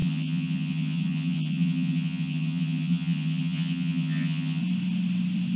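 A steady low mechanical or electrical hum, even and unchanging, with a steady higher hiss above it.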